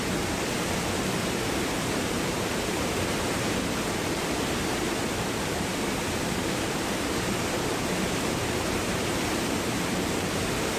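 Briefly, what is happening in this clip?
A small waterfall on a rocky creek rushes steadily.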